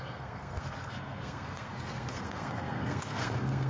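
Handling and rustling noise as a hand-held camera is turned around, growing louder, with a few sharp clicks about three and a half seconds in, over a steady rush of creek water.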